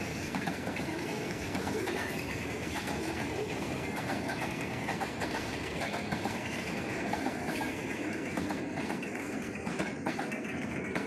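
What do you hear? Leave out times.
Freight cars of a passing freight train, covered hoppers and boxcars, rolling by steadily. The steel wheels click rhythmically over the rail joints above a continuous rolling noise.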